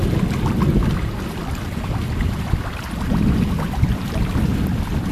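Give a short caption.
Heavy rain falling during a thunderstorm, a constant hiss full of small drop clicks.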